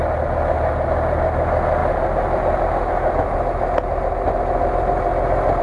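Modified Jeep Cherokee off-road truck's engine running steadily while bogged in mud, with a single sharp click about three and a half seconds in.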